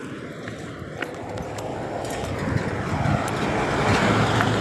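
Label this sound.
traffic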